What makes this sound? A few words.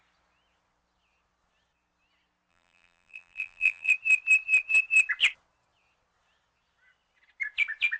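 songbird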